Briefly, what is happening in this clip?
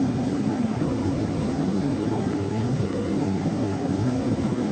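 Steady low hum and rumble of indoor room noise, like a ventilation or appliance hum.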